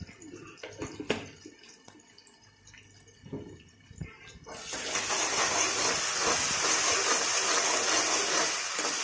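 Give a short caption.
Steel spoon clinking and scraping against an aluminium kadai as chopped onion and tomato are stirred.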